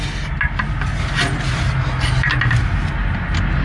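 A few light metallic clicks and scrapes from a hand tool levering a stuck transmission cooler line out of its fitting on an Allison 1000 transmission, spread out over a low steady hum.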